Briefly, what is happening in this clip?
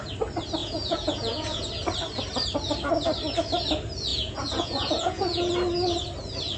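A flock of free-ranging chickens clucking and calling, with lower hen and rooster calls coming and going. A dense, unbroken chorus of high, quickly falling chirps runs over them.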